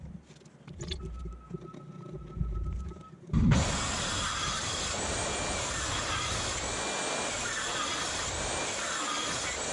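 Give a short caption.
Handheld electric power tool running in bursts on wood: a few light knocks first.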